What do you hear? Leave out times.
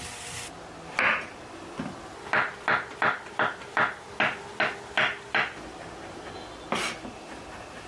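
Wooden spatula knocking and scraping against a ceramic-lined frying pan while diced vegetables are stirred.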